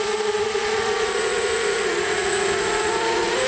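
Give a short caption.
FPV quadcopter's motors and propellers whining, the pitch shifting with the throttle.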